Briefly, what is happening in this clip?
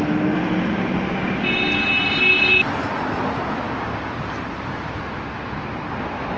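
Busy city road traffic: engines and tyres passing in a steady wash of noise. Vehicle horns honk repeatedly over it.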